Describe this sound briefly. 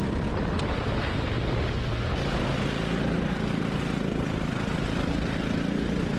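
Sodi rental kart engine running hard, heard from the driver's seat, its pitch dropping and climbing again several times as the throttle is lifted and reapplied through the corners.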